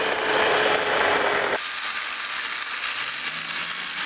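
KM Grand LR-C120 cordless electric chainsaw with a 10-inch bar running at full speed with a steady, slightly falling motor whine, then cutting into a log of dense wood. About two seconds in, the sound changes abruptly to a noisier sawing sound as the chain works through the wood.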